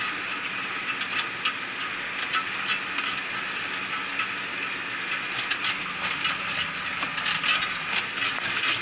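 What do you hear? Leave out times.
Cab interior of a Cat Challenger 535B tractor running steadily under load while pulling a tedder, with frequent irregular clicks and rattles over the engine hum.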